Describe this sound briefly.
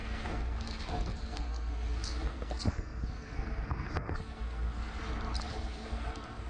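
Portable dishwasher running its wash cycle, heard from inside the tub: a steady low motor-and-pump hum under the hiss of water spraying and splashing on the racks and walls, with scattered sharp ticks of droplets striking.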